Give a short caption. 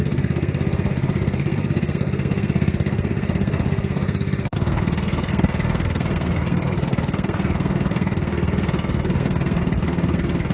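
Small fishing boat's engine running steadily while the boat is underway.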